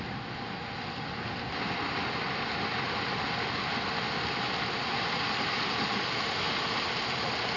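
John Deere combine harvester running as it cuts through standing corn: a dense, steady mix of engine and machinery noise that grows louder about one and a half seconds in, then cuts off suddenly near the end.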